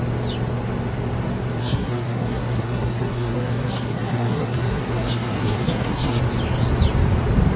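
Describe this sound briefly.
Small songbirds at a seed feeder give short, sharp, falling chirps.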